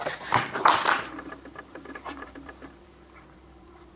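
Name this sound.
fountain pen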